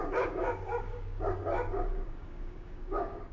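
A dog barking repeatedly: two runs of several quick barks, then a single bark near the end, over a steady low hum.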